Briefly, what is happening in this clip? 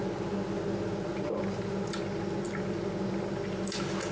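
A man sipping beer from a glass and tasting it: faint swallowing and lip-smacking clicks.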